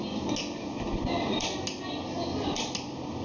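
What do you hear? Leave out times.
A paddle-style rocker wall light switch being flicked on and off over and over: about ten sharp clicks at uneven intervals, over a steady hiss.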